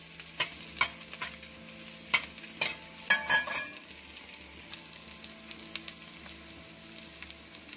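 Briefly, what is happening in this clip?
Sliced garlic sizzling in hot olive oil in a stainless steel wok, stirred with a metal spoon that clicks and scrapes sharply against the pan many times.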